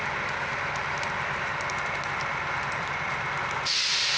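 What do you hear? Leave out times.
SU45 diesel locomotive's Fiat V12 diesel engine idling steadily.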